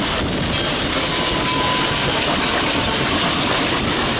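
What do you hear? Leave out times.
Nickel Plate Road Berkshire 2-8-4 steam locomotive No. 765 and its passenger train running along the track, heard close alongside from a moving car, under a steady rush of road and wind noise.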